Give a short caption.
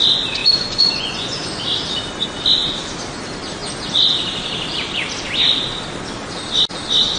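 Outdoor ambience.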